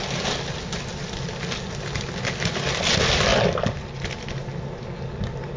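Wax paper crinkling as it is gathered up, then a batch of corn-bread carp boilies slides off the paper into a pot of boiling water, with a loud burst of rattling and splashing about two and a half seconds in.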